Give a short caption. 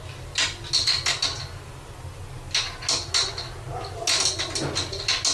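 Cupboard doors rattling and knocking in quick irregular clusters of clicks as kittens paw and pull at them. A plastic child lock across the knobs holds the doors shut, so they only jiggle against it.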